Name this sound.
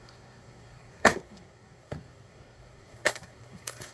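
tool strikes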